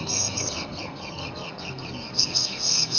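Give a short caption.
Nestling birds begging in the nest: thin, high-pitched hissing calls in two bursts.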